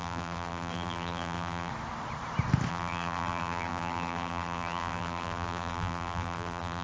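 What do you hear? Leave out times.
Open-air ambience: a steady background hiss with small birds chirping in short rising and falling notes, and a few dull thumps.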